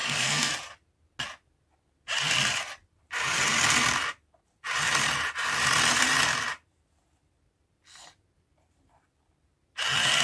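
Small electric gear motor in a homemade ice-cream-stick wheel loader whirring in a string of short bursts, each under a second, with pauses between, as it is switched on and off to lift the front bucket.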